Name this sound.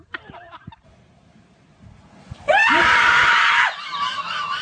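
scream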